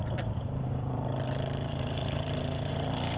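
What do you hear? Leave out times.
V-twin cruiser motorcycle engine running at road speed, with wind rushing over the microphone.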